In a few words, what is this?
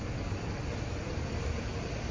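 bus engine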